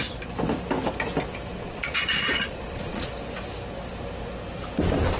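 Grow-tent frame parts, metal poles and plastic connectors, clinking and clattering as they are handled in a cardboard box. Clusters of clinks come just after the start and about two seconds in, and a single dull thump comes about five seconds in.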